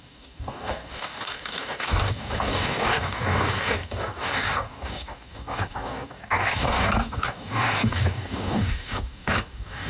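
Cardboard shipping box being handled: the flaps and cardboard insert scrape, rustle and knock as the boxed phone is slid out. It starts after about a second of near silence and is loudest about six and a half seconds in.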